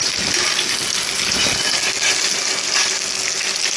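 Soaked slices of spiced bread frying in butter in a frying pan, a steady sizzle, with a couple of sharp clicks of a metal palette knife against the pan as the slices are turned.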